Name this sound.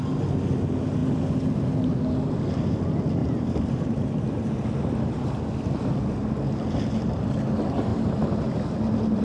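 motorboat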